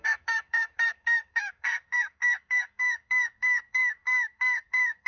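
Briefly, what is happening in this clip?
Red junglefowl hen calling.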